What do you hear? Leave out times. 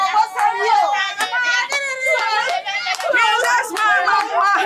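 Several women's excited voices calling out over one another, with scattered hand claps.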